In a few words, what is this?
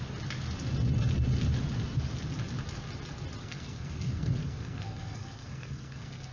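thunderstorm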